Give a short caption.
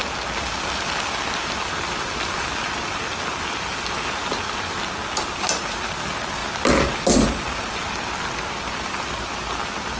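Pot of chicken biryani gravy sizzling steadily on the stove as the rice is added.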